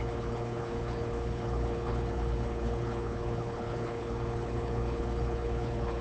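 Steady electrical hum with a few faint ticks every second or two.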